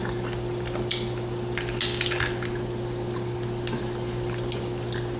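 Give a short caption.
Close-up eating sounds of a person eating mussels: quiet chewing broken by about nine short, sharp clicks and smacks at irregular intervals, over a steady low hum.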